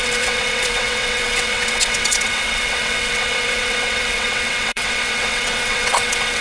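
Steady electrical hum with several whining tones layered over it. A few faint clicks come about one and a half to two seconds in and again near the end.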